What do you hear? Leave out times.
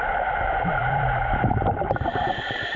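Underwater sound in a pool.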